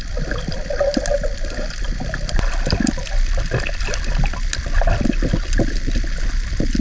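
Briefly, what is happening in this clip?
Underwater sound just below a wave-stirred surface.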